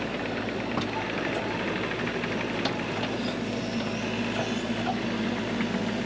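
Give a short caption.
Bobcat E42 mini excavator's diesel engine running steadily under load while it grades, with scattered knocks and cracks of the bucket working dirt and stone.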